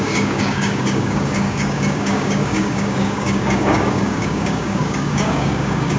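A fast, even ticking, about three ticks a second, over a low steady hum.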